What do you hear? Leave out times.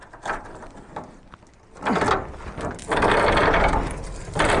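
Quarter-inch zinc-plated steel chain rattling and clinking as it is handled at a wooden beam, in several bouts.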